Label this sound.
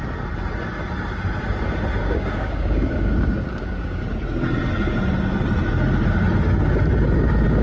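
vehicle engine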